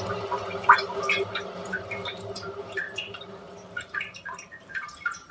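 The spin-dryer basket of a 1955 EAYa-3 washing machine is coasting down after a spin cycle. Its low hum fades away over the first few seconds, while water drips and trickles in the tub with scattered small splashes.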